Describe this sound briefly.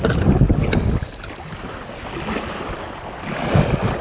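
Wind buffeting the microphone over lapping sea water.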